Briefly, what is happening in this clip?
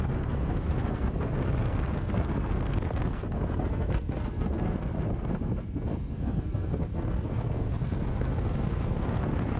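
Wind rushing and buffeting over the microphone of a motorcycle riding at around 70 km/h. The noise is loud and steady, with the machine's running sound mixed into it.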